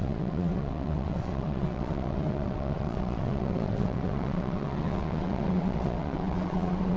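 Steady low rumble of a big warehouse store's background noise, with no single clear event standing out.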